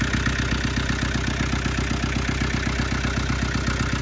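Land Rover Defender 110's 2.5-litre naturally aspirated 12J four-cylinder diesel engine idling with a steady, even chug, heard close up with the bonnet open.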